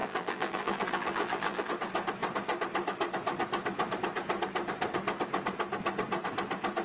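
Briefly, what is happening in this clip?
Steam traction engine running with a rapid, even exhaust chuff.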